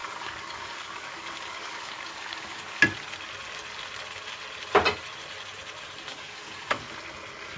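Chicken and potatoes frying in a pan with freshly added tomato juice and chopped tomato, a steady quiet sizzle, while a wooden spatula stirs them. Three sharp knocks of the spatula against the pan come about two seconds apart.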